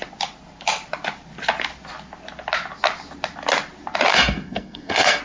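Hard plastic clicks and knocks from a Play-Doh Cookout Creations toy grill being handled, its lid closed and pressed down. Small clicks come every half second or so, with a louder knock about three and a half seconds in and two more near the end.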